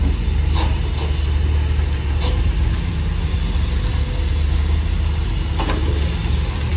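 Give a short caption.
Heavy diesel machinery running steadily at idle, a low even drone, with a few short knocks.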